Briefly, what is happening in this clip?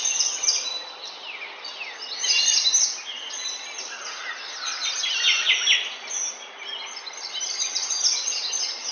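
Birdsong.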